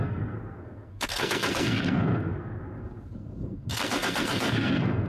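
Machine gun firing short bursts of automatic fire: the end of one burst, then two more bursts of rapid shots about a second and a half and three and a half seconds in, each trailing off in echo. The sound cuts off suddenly near the end.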